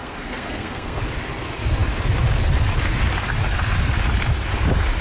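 Wind buffeting the microphone of a handlebar-mounted camera, over the noise of mountain bike tyres rolling on loose dirt and gravel. The low wind rumble gets louder about two seconds in.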